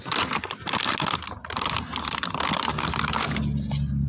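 Thin clear plastic blister packaging of a toy set crinkling and crackling as hands tear it open. This stops about three and a half seconds in, and a low steady hum follows near the end.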